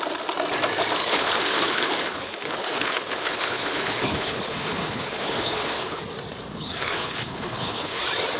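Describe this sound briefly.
Radio-controlled rally cars driving over loose gravel, tyres crunching and scattering stones, with their motors running, continuing without a break.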